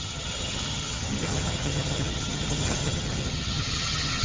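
Steam hissing steadily from a GWR 4575 class Small Prairie 2-6-2T tank locomotive. It sets in at the start, with a steady hum that stops about a second in and an uneven low rumble after it.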